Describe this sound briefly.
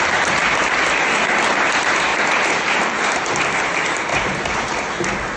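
Audience applauding.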